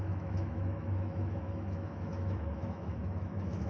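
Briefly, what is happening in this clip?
Steady low hum and rumble inside a Cologne Rhine cable car gondola as it travels along its cable, with a thin steady whine over it.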